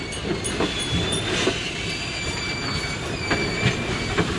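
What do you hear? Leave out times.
Freight train of boxcars rolling past, steel wheels squealing off and on in high thin tones over a steady rumble and the clatter of wheels on the rails.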